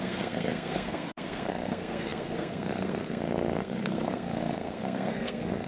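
Kitten purring steadily, a low pulsing rumble, with a momentary dropout about a second in.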